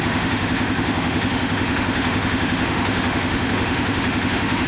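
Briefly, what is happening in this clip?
An engine running steadily at one constant speed, a low even hum that never changes, with no revving.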